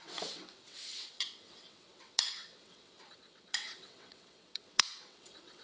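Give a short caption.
A metal spoon clinking sharply against a bowl several times as tomato sauce is scooped out and dabbed onto pizza dough.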